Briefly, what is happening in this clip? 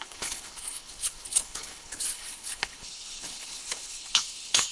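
Machete blade striking and splitting bamboo.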